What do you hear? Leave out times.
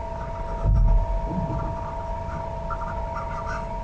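A steady two-pitched electrical whine from the recording setup.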